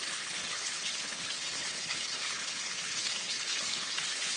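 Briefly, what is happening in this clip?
Sausages and an egg frying on a griddle pan over a portable gas stove: a steady sizzle, heard in several edited stretches that change in character.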